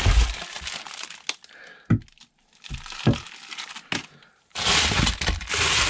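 Rummaging through a box of spare parts: packaging crinkling and rustling, with two short knocks in the middle.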